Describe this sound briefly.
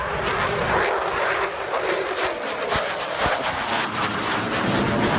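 Fighter jets' engines passing low overhead, loud, with a sweeping rise and fall in tone.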